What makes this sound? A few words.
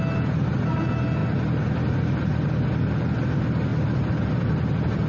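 crossing signal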